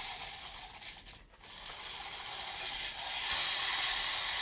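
Fun Time Rainbow Rainmaker toy with small coloured plastic beads cascading down through its clear tube, a steady rain-like rattling hiss. It stops briefly about one and a half seconds in as the toy is flipped over, then starts again.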